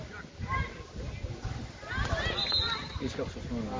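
Voices calling out across an outdoor football pitch during a match. There is one sharp smack a little before three seconds in, the loudest moment.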